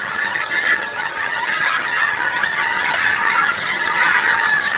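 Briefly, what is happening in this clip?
A large flock of geese flying overhead, many birds honking at once in a dense, continuous chorus.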